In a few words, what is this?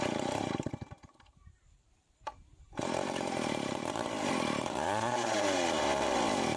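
chainsaw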